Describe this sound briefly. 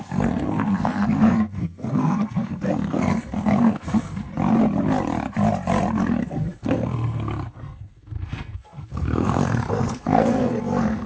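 A lion and a tiger roaring as they fight.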